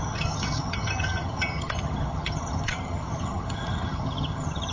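Two sharp clicks about a second apart from the adjustable torque wrench as its setting dial is handled, over small birds chirping and trilling and a low outdoor rumble.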